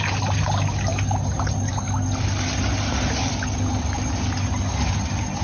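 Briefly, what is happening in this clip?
Shallow muddy stream water splashing and trickling around a person wading and working with his hands in it. A steady high insect trill runs behind it.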